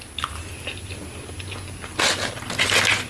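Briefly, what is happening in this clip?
Close-up chewing of a bite of a Big Mac burger, faint and wet.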